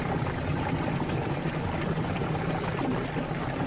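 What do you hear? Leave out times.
Water steadily trickling and running in a small muddy ditch.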